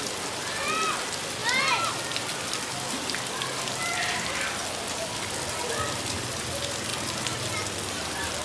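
Steady rain falling on bare ground, a dense even patter of drops. A few short high calls cut through about one and a half seconds in.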